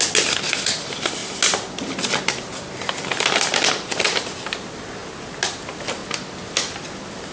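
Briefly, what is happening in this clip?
A sheet of origami paper rustling and crinkling as it is folded and creased by hand, in a run of irregular short crackles. One sharp crackle, louder than the rest, comes late on.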